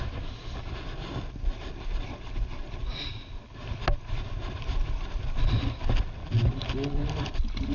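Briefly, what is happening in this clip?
Low, uneven rumbling on the camera's microphone.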